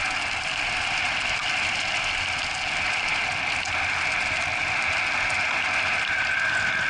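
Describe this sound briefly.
Steady rolling noise of a dog-training cart's wheels running over a gravel road behind a four-dog husky team.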